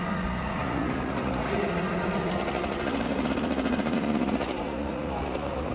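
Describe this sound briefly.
50cc motorbike engines running and revving, their pitch rising and falling as they speed up and slow down.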